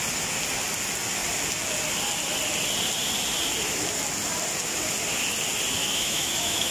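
Heavy rain pouring steadily onto wet paving and trees, an even hiss that doesn't let up.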